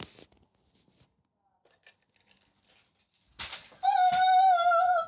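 A high-pitched, drawn-out cry, held for about a second and a half with a slight waver, starts about four seconds in and is the loudest sound here. Before it there is a brief rustle and knocking of handling in the first half-second.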